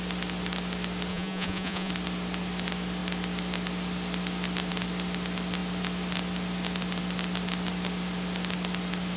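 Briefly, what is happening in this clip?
Steady electrical hum with hiss and fine crackle, unchanging throughout. It is the noise of a silent film transfer with no soundtrack of its own.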